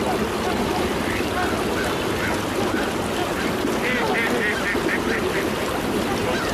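A wintering flock of mallards and swans calls with scattered quacks and honks over a steady background rush. About four and a half seconds in there is a quick run of about six quacks.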